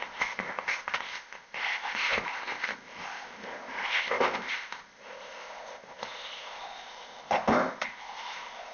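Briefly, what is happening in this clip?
A cardboard carton being folded, its creases pressed by hand and scraped smooth with the back of a pair of scissors: scattered rustles and scrapes.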